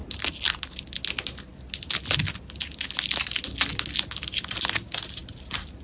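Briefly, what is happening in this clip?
Crinkly plastic candy wrappers rustling and tearing as lollipops are unwrapped by hand. The crackling comes in bursts with quieter pauses between, and a few sharp ticks.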